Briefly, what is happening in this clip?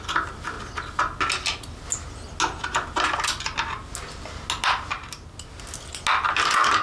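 Small metallic clicks and scrapes from a 4mm Allen key being turned and reset in the bolt heads of a motorcycle's lower fender cover as the bolts are undone.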